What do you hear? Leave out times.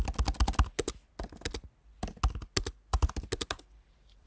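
Typing on a computer keyboard.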